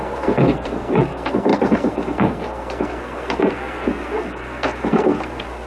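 Wooden storm-shelter door and walls knocking and rattling irregularly in the tornado's wind. A low steady hum underneath cuts off near the end.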